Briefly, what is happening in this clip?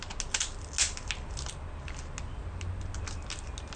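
Hands working on an opened laptop: small clicks, taps and rustles from handling the tape-wrapped display cable and LCD panel.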